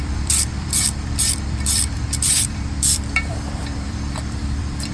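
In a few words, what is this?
ratchet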